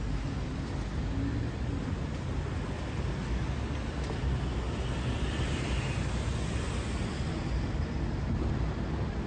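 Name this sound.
traffic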